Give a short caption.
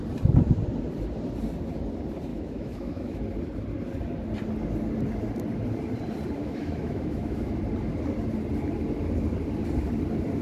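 Glass entrance doors being worked: a couple of sharp clicks.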